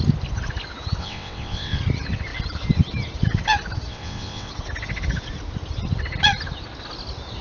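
Eurasian coots calling: a stream of thin, high peeps with two sharper, louder calls about three and six seconds in, over an irregular low rumble.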